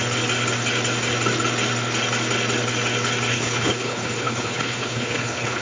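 Metal lathe running quietly and steadily while a parting blade slowly cuts through spinning brass stock, parting off a disc near the centre.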